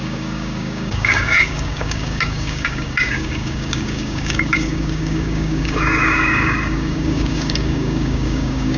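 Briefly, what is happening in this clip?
Parts of an 858-series hot air gun handpiece being handled.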